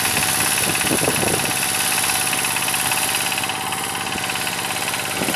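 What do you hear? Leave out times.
ZUBR 12 hp walk-behind tractor's water-cooled single-cylinder diesel running steadily under load, driving its rotary tiller through the soil.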